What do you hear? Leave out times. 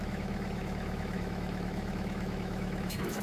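TimberKing 2020 sawmill's diesel engine running the band blade, still warming up after a cold start in below-freezing weather.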